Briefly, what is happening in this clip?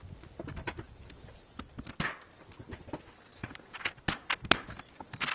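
Irregular wooden knocks and thuds of two-by-four lumber being handled and knocked into place on top of a stick-frame wall, with a couple of short stretches of scraping.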